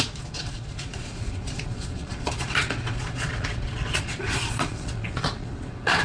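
Scattered clicks and taps of a cardboard eyeshadow palette being handled and opened, about five in all, the loudest near the end.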